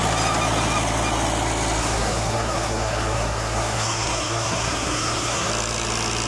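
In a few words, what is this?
tractor engine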